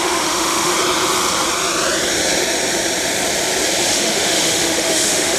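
Steady rushing hiss of a handheld propane blowtorch flame heating a steam coil, together with superheated steam jetting from a copper tube.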